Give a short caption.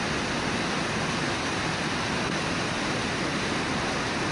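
Rushing water of the Brooks River at Brooks Falls: a steady, even rush with no change in level.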